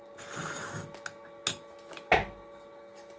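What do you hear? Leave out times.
Small metal parts and a little machine vise being handled on a workbench.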